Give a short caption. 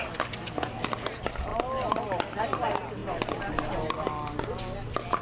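Pickleball paddles striking the hard plastic ball, sharp pops at irregular intervals from this and neighbouring courts, over people talking.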